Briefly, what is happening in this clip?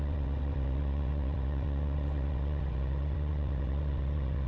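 Caterpillar C15 diesel of a Peterbilt 379 running steadily.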